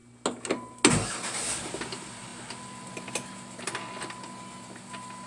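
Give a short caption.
Threading tool holder being fitted to the lathe's quick-change tool post: a few light metal clicks.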